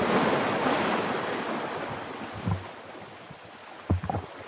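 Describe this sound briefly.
Ocean surf.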